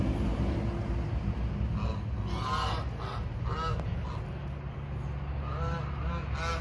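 White domestic geese honking in short, repeated calls, in two bouts starting about two and a half and five and a half seconds in, over a steady low rumble.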